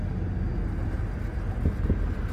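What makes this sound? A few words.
hi-rail truck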